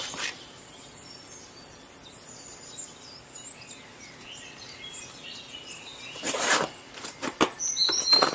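Boots and a trekking pole's tip knocking and scraping on ice and rock as a hiker steps down: a few sharp knocks at the start, then a quiet stretch with faint bird chirps, then a quick run of steps and pole strikes from about six seconds in.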